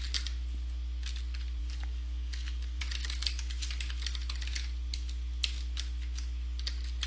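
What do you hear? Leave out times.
Typing on a computer keyboard: irregular runs of keystrokes with short pauses between them, over a steady low electrical hum.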